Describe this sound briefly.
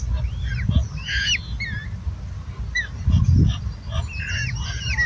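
Birds calling around a pond.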